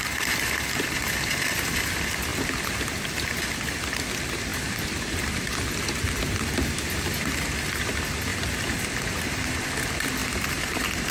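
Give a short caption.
Rain falling on a tent's fabric: an even hiss dotted with many sharp single drop hits, over a low rumble.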